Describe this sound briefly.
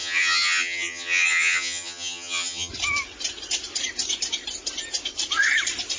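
Little black cormorant nestlings begging.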